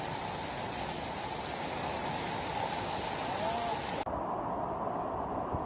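Rushing water of a rain-swollen mountain stream and waterfall, a steady loud roar. About four seconds in the sound cuts abruptly to a duller, deeper rush with the high hiss gone.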